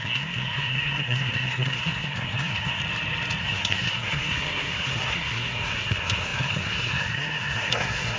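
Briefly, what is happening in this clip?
HO-scale model diesel locomotives running along the layout.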